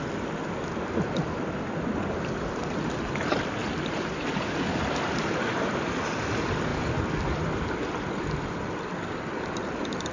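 Steady rushing of ocean surf washing in, an even noise with no distinct events.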